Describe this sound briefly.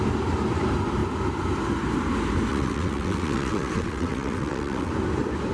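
A train rolling past close by, a steady, loud rumble of wheels and cars with no distinct clicks.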